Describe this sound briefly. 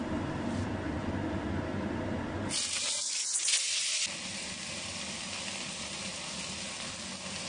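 Boiled pork dumplings hitting a hot frying pan.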